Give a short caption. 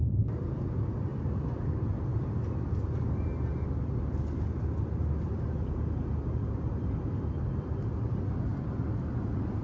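Airliner cabin noise from a window seat: a steady, loud low roar of the jet engines and airflow.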